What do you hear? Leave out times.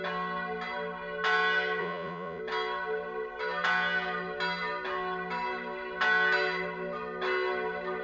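Full peal of three church bells, tuned F sharp, B and D sharp and cast in 1582, 1604 and 1947, ringing together.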